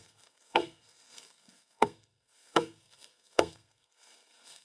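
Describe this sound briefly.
A blade chopping into wood.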